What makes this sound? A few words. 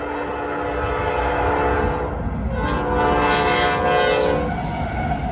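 freight train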